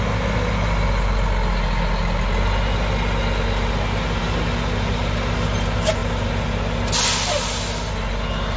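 Mack Superliner log truck's diesel engine idling steadily, with a short loud hiss of air about six and a half seconds in as the air brakes are released.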